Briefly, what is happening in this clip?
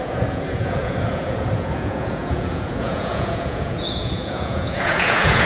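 Basketball game sounds in a gym: the ball bouncing on the hardwood, sneakers squeaking and crowd chatter echoing in the hall.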